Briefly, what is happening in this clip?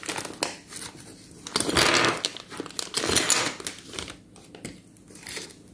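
A thin clear plastic bag crinkling as hands handle it and work it open to get small plastic toy pieces out.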